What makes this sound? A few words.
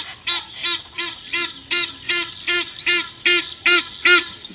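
bird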